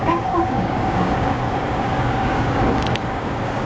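Interior running noise of an E231 series commuter train under way: a steady low rumble of wheels on rail with a steady whine held over it, and a short click a little after three seconds.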